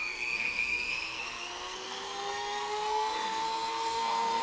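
Trato electric rotary tool (micro retífica) running free with no bit, a steady motor whine that climbs in pitch over the first few seconds as the speed is turned up, then dips slightly near the end.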